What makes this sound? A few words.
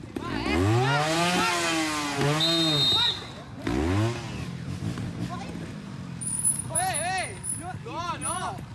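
motorcycle engine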